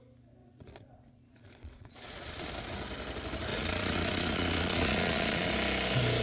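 Power drill starting about two seconds in and running steadily as its bit bores into a computer mouse's circuit board, growing louder as it bites. A few faint clicks come before it starts.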